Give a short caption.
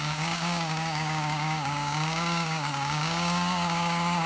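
Top-handle two-stroke chainsaw running at high revs while cutting through birch, its engine note sagging and recovering repeatedly as the chain loads up in the cut.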